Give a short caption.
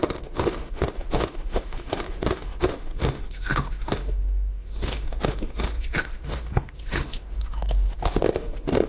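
Crunching and chewing of powdery ice dusted with matcha powder, picked close by a clip-on mic: a dense, unbroken run of fine crackles, with fingers digging into the crumbly ice in the mould.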